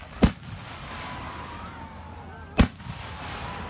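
Fireworks going off: three sharp bangs, two close together right at the start and a third about three seconds in.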